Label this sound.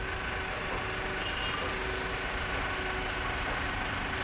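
engine hum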